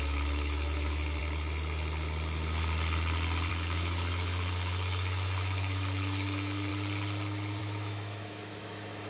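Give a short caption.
Engine and Armytrix full exhaust of a 2018 Audi S5 B9 (turbocharged V6) running under load on a chassis dyno. It runs steadily at low revs with a few short blips.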